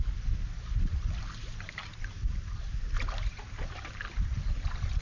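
Paddles splashing in the water beside a homemade boat made from two halved plastic drums, in scattered short splashes over a low, uneven rumble.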